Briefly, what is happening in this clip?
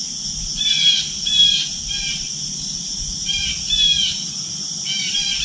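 Creekside ambience.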